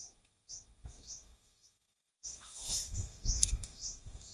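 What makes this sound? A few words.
bird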